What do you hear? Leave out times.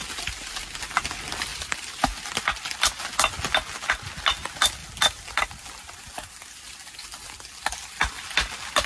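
Sharp clacks of strikes on stone during dry stone walling.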